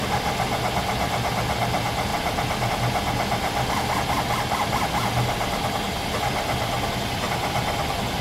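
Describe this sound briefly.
Stepper motors of a HyperCube CoreXY 3D printer running at high print speed.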